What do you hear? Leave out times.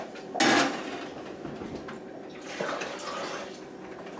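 Kitchenware clattering: pans, utensils and cutlery knocked and set down on a counter and stovetop in a string of short, irregular clanks.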